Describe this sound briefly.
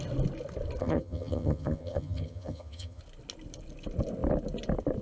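Underwater sound picked up by a spearfisher's camera: water rushing and rumbling past the housing, with many short knocks and clicks as the diver swims with the speargun. It is louder in stretches.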